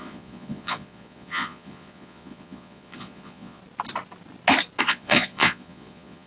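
Computer mouse clicks and keyboard key presses, scattered and faint, with a quick run of about five sharper clicks around four and a half seconds in.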